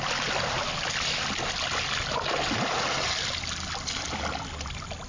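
River water sloshing and churning against a camera held at the surface, a steady rushing noise with small splashes.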